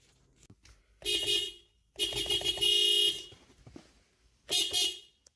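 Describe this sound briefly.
Car horns sounding. A short beep.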